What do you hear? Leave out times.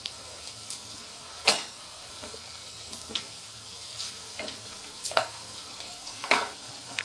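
Onion pakoras of gram-flour batter deep-frying in hot oil in a kadai.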